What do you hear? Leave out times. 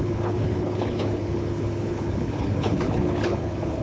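Radio-controlled hydraulic model excavator working: a steady whine from its electric motors and hydraulic pump over a low hum, with held tones that waver slightly in pitch as the arm moves, and scattered clicks.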